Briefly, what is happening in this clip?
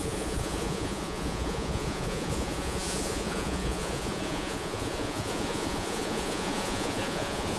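Cabin noise of a 2017 New Flyer XDE40 diesel-electric hybrid bus (Cummins L9 engine, Allison EP40 hybrid drive) under way: steady running and road noise with a constant hum.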